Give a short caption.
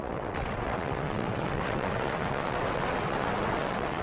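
Wind rushing over the microphone on a moving motor scooter: a steady, loud rush with no distinct engine note.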